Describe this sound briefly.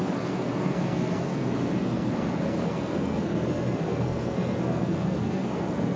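Several blue centrifugal air movers (carpet-drying blower fans) running together for flood-damage structural drying: a loud, steady rush of air over a low motor hum.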